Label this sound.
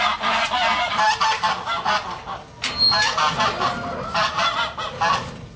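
goose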